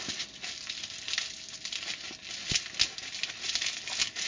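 Bubble wrap crinkling and crackling as it is handled and turned over. There is a steady crackle with a few sharper clicks, the loudest about three seconds in.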